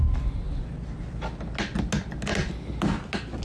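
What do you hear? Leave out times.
Hard plastic ATV trunk box lid being pushed shut and latched: about half a dozen sharp clicks and thunks.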